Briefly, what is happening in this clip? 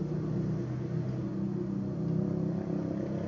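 Motor vehicle engine running.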